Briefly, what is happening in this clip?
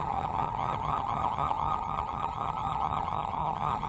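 Police car siren in a fast yelp.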